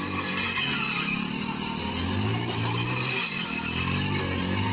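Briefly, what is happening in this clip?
Hero HF Deluxe's small single-cylinder engine revving up and down repeatedly while the rear wheel spins in loose sand and the bike pivots in a tight circle.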